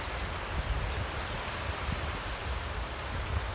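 Fast-flowing river water rushing steadily through a rock-lined tailwater channel below a dam, with wind rumbling on the microphone.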